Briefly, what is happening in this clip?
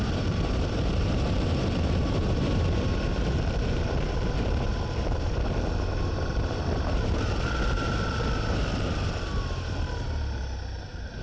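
Motorcycle engine pulling away and revving up and down through the gears.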